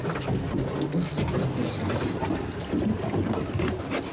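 Saltwater fishing reel being cranked against a heavy grouper on a hard-bent rod, giving a busy, irregular mechanical clicking and rattling.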